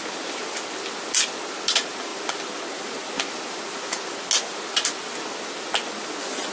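Hex key clicking against a screw in a metal furniture flange as the screw is tightened: about seven sharp, irregular clicks, two of them louder than the rest.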